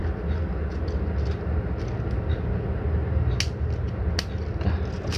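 Three sharp plastic clicks about a second apart in the second half as a Mini 4WD's plastic chassis and parts are snapped together and handled, over a steady low rumble.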